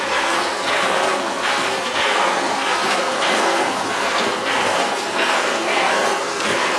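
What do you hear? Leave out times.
Steady rush of running and splashing water from a stainless-steel potato-processing machine.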